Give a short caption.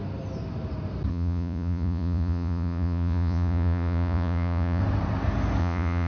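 A vehicle engine running steadily.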